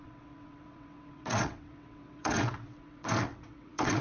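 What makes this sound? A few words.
robot actuator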